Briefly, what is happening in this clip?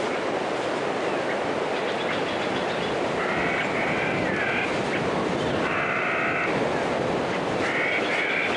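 Frog croaking.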